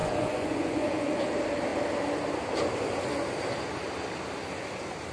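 Steady rushing of a fast-flowing river, with a faint steady hum over it that stops after about three seconds.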